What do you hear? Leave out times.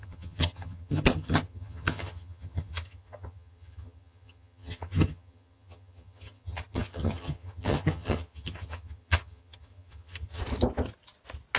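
Plastic LEGO Technic parts clicking, rattling and scraping as they are rummaged through in plastic sorting trays and handled, in irregular bursts with sharp clicks between.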